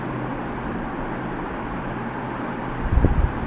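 Steady hiss and faint low hum from an open microphone on a video call, with one low thump about two and a half seconds in.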